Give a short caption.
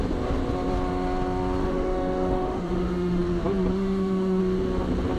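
Kawasaki ZX-10R's inline-four engine heard from the rider's seat over wind rush.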